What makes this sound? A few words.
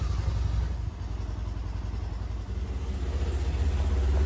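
UTV engine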